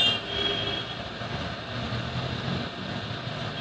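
Hot air rework station blowing steadily as it heats an IC on a TV T-con board, with a brief high-pitched squeal near the start.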